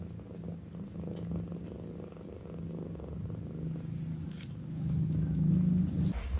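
Cat purring steadily and close up, a low even pulsing hum. It cuts off abruptly near the end and a deeper rumble takes over.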